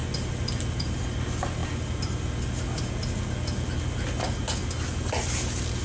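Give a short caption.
A stylus clicking and tapping on an interactive whiteboard as words are written: light, irregularly spaced ticks with a few harder knocks, over a steady low hum.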